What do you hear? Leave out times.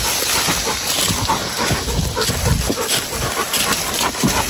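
A dog panting steadily as it walks in the heat, with footsteps crunching on dry leaf litter in short, irregular crackles.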